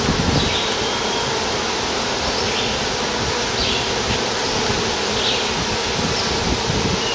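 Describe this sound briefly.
Honey bees buzzing in a steady hum around a frame of bees held over an open nuc box.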